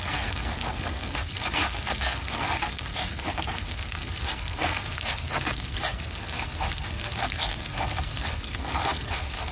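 Schrade SCHF56 bushcraft knife's 1095 carbon steel blade shaving thin curls off a stick of wood to make a feather stick: a run of faint, short, irregular scraping strokes, a few of them sharper.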